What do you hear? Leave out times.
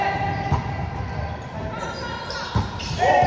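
Volleyball players' voices calling and talking, echoing in a large gym, with scattered sharp knocks and thuds from the ball being hit and landing on the hardwood court.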